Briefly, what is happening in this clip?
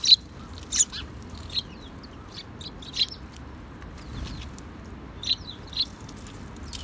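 Eurasian tree sparrows chirping: scattered single chirps.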